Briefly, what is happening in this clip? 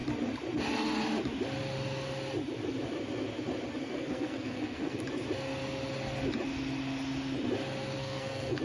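Original Prusa Mini 3D printer printing.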